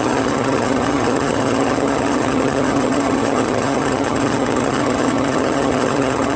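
Induction cooktop running at full power, about 2,000 watts, heating a pan of water: a steady low hum over an even hiss.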